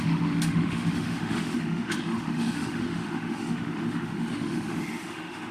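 City bus running, heard from inside the cabin: a steady low drone with two sharp clicks, about half a second and two seconds in.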